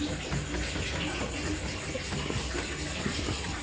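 Elna portable embroidery machine running: a steady low motor hum with faint, uneven mechanical ticks.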